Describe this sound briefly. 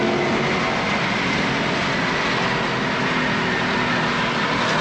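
Dodge Challenger at freeway speed, heard from inside the cabin: the engine's steady drone under heavy road and wind noise.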